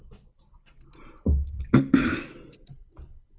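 Scattered clicks from a computer, with a loud cough about two seconds in.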